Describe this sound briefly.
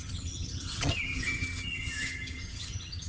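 Several sharp clicks and knocks of things being handled and set down on a folding camp table, over a steady low rumble.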